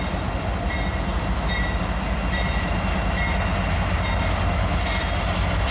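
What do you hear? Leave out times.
A diesel freight train's locomotives rumble past with a few clicks from the wheels.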